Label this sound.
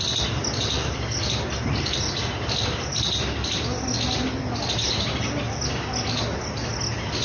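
chirping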